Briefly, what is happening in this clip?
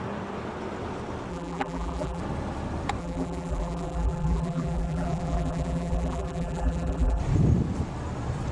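Car driving: steady engine and road rumble heard from inside the cabin, with a couple of sharp clicks.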